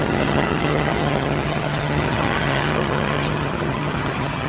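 Street traffic: vehicle engines running past in a steady hum.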